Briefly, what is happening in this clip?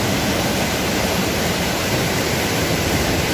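Steady rush of a rocky mountain stream or small waterfall.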